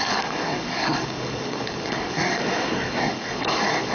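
Soft sniffing and breathing in short puffs close to the microphone, with one sharp click a little before the end.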